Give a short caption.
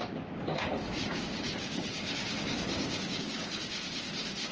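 Motorcycle front wheel being handled and turned over on a carpeted floor.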